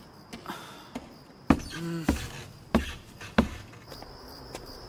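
A few slow, separate footsteps thudding on wooden stairs. Near the end, crickets begin a faint steady chirping.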